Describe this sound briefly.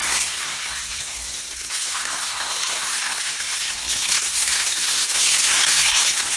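Water from a garden hose splashing steadily onto vegetable plants and soil.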